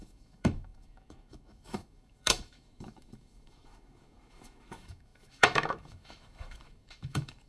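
Hands opening and unpacking a cardboard trading-card box: a few sharp knocks and taps of cardboard and plastic card cases, the loudest about five and a half seconds in followed by a brief rustling scrape, with light handling noise between.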